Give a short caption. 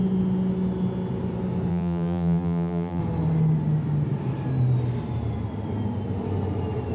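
Inside a 2017 New Flyer XD40 diesel city bus pulling away from a stop and accelerating, the engine drone rising and shifting in pitch.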